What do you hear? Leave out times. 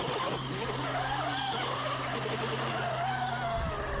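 Electric RC jet boat on a 6S LiPo under way: its motor and jet pump whine in short throttle bursts.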